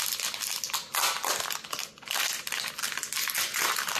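Foil wrapper of a Magic: The Gathering collector booster pack crinkling in quick, irregular rustles as it is handled and pulled open.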